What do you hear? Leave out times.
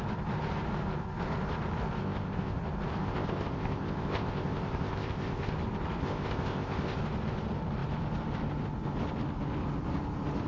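Mercury Optimax two-stroke outboard running steadily at cruising speed, its engine note mixed with the rush of wake and wind.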